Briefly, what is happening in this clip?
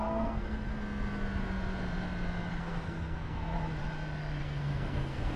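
Kawasaki Ninja ZX-10R's inline-four engine running under way, its pitch climbing and dropping again and again with throttle and gear changes, over a steady rush of wind noise.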